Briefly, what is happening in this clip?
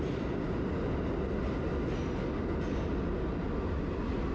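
New York City subway trains running slowly past the station platform, a steady rumble of wheels on rails.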